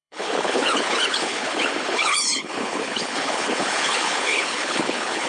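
Silence for about half a second, then a sudden start of steady rushing surf and sea water, with a brief high squeaky chirp about two and a half seconds in.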